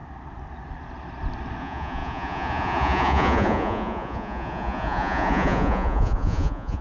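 Volkswagen Golf Mk4 R32 with a straight-through Supersprint exhaust (catalytic converter and mid-section removed, valve flap disabled) driving past: its VR6 exhaust note builds to a loud peak as it goes by about three seconds in, swells again around five seconds in, then fades away.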